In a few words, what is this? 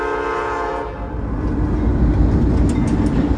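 freight train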